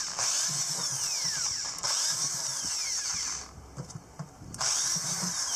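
Electric drill boring 1/4-inch holes through the plastic bottom of a 5-gallon bucket, one hole after another in short runs. It stops for about a second just past the middle, then starts again on the next hole.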